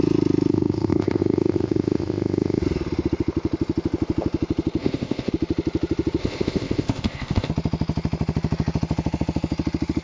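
Kawasaki KLX250SF's single-cylinder four-stroke engine with a Muzzy exhaust, running steadily while riding, then dropping to idle about three seconds in as the bike slows to a stop. At idle it keeps up a rapid, even beat of exhaust pulses.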